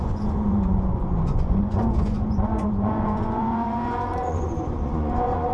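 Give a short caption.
Rally car engine heard from inside the cabin, driven hard along a stage. The revs climb and drop again several times as the car shifts and slows for corners, over a steady low hum and road noise.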